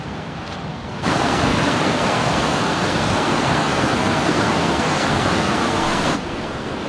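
Steady rush of running hot spring water. It jumps abruptly louder about a second in and drops back just as suddenly about five seconds later.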